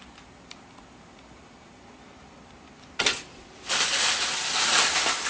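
Packaging being handled: a few faint clicks, then about three seconds in a short loud scrape, and from about four seconds on continuous rustling and crinkling as the plastic and foam packing is lifted out of the box.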